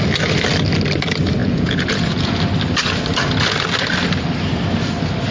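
Shopping trolley being pushed over a tiled supermarket floor: a steady rolling rumble from the wheels with many small clicks and rattles of the metal basket.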